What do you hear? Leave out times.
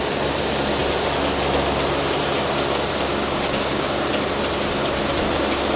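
Electric desk fan running: a steady rushing noise over a low electrical hum.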